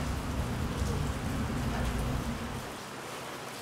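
Steady background hiss with a low hum, which drops away about three seconds in.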